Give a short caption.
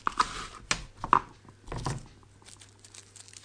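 Coarse sandpaper scratching and crinkling as it is rubbed over the lead came joints of a stained glass panel, roughing up the lead before soldering.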